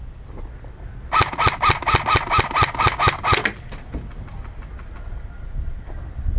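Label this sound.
airsoft gun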